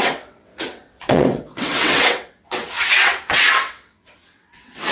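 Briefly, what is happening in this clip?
Steel notched trowel scraping tile adhesive out of a tub and spreading and combing it onto a cement-plastered wall.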